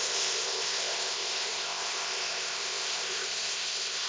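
P80 pilot-arc plasma torch cutting steel sheet, held by hand: the arc hisses loudly and steadily.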